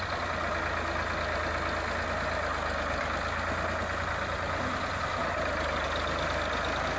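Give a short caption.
Ford 4610 tractor's three-cylinder diesel engine pulling a trolley loaded with firewood.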